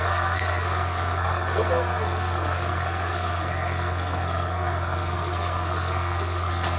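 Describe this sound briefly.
Outdoor ambience.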